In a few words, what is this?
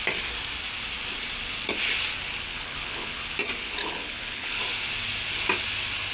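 frying food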